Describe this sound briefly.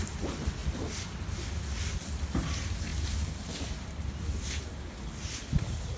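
A small dog making short scattered sounds as it runs about in long grass, over a steady low wind rumble on the microphone.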